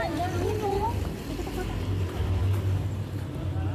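Passers-by talking, with faint voices in the first second, over a continuous low rumble.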